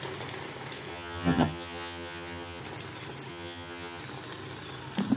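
Oil sizzling in a frying pan of diced potatoes as beaten egg is poured over them: a steady hiss, with a short knock about one and a half seconds in and a couple of lighter ones near the end.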